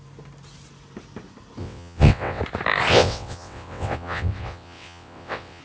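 Handling noise from a phone's microphone. A sharp knock, then about a second of rustling and scraping, a quick run of small clicks, and one last click near the end.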